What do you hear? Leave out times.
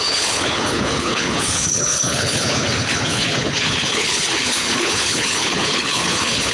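Old passenger train running, heard from an open carriage doorway: a steady rattle and clatter of wheels over rail joints and points, with a few brief high wheel squeals.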